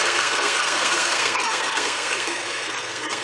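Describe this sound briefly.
Vertical bandsaw running and cutting through a rusted steel motorcycle exhaust pipe and muffler: a steady rasping hiss over the motor's low hum.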